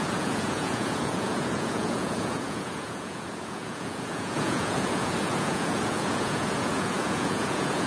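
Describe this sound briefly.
Floodwater pouring over a concrete dam spillway into a fast river: a steady rushing noise.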